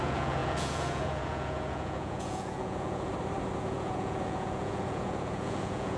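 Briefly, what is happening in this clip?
GE-built CC206 diesel-electric locomotive running close by with a steady engine hum.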